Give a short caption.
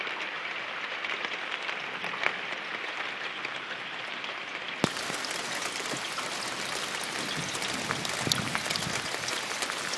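Steady rain falling on a leaf-guarded rain gutter and roof edge, with many close drops ticking one by one over the hiss.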